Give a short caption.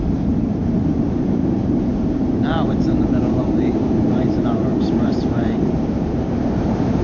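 Inside a CTA Blue Line 2600-series rapid-transit car running at speed: a steady rumble of wheels on rail and traction motors.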